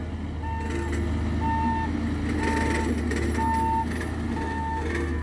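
Hidromek 102B backhoe loader reversing, its back-up alarm beeping about once a second, six half-second beeps, over the steady running of its diesel engine.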